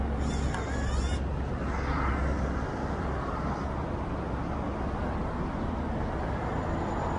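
Steady city traffic rumble. About a third of half a second in, the shutter of an Aikon X-Pas 2 plastic point-and-shoot film camera clicks, followed by about a second of its motor advancing the film.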